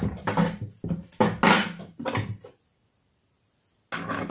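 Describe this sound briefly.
Irregular clatter, clinks and knocks of a stainless-steel saucepan, a steel grinding blade and spanners being handled and set down on a wooden table, coming in uneven bursts.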